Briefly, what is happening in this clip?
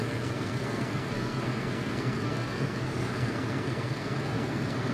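Oil sizzling and crackling in a frying pan as pan-fried chicken cutlets are lifted out with chopsticks.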